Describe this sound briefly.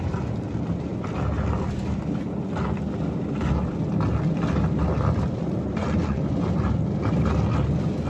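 A steady low rumble of a running vehicle or machine engine, with scattered faint clicks and knocks.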